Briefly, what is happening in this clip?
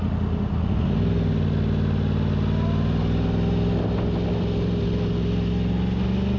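Motorcycle engine running at road speed.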